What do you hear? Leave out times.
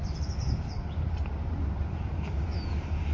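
Steady low rumble of road traffic.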